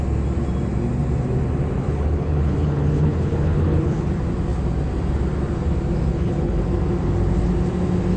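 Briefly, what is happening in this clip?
Cabin sound of a MAZ 105.465 city bus pulling away.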